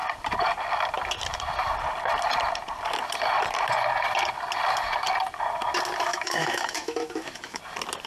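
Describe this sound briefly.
Handling noise: a hat brim and clothing scraping and rubbing against the camera while walking, a steady rustle with irregular clicks and knocks.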